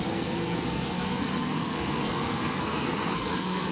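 Large mining dump truck's diesel engine running steadily and loudly as the truck drives past on a dirt haul road.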